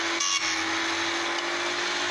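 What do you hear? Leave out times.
Small electric frame-making machine for Langstroth beehive frames running steadily as wooden frame bars are fed through its cutter. The motor's pitch dips and recovers repeatedly as it takes the load, with several short, sharp cutting noises along the way.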